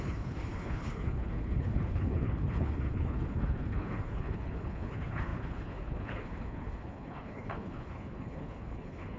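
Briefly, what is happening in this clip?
Double-stack intermodal freight train of well cars rolling past: a steady low rumble of steel wheels on rail.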